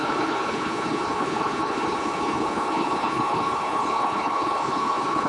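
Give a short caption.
JetCat model jet turbine powering a large radio-controlled Vario CH-53 Super Stallion scale helicopter with a 2-metre rotor, running steadily in a hover: a steady high whine over a rushing noise.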